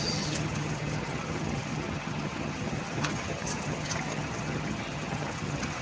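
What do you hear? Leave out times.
Squid and sauce simmering in a wok: a steady sizzling hiss with a few small ticks and pops.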